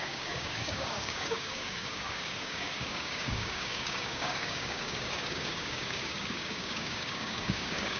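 Jets of water from the pump outlets of a scale-model barrage splashing steadily into the channel below. A few dull low knocks come through around the middle and near the end.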